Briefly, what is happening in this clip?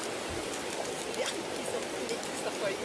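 Steady rushing of a river flowing over rocks.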